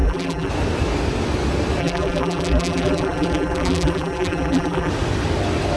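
Steady ambience of a large store: an even rumble of ventilation and background din with a faint indistinct murmur, no single event standing out.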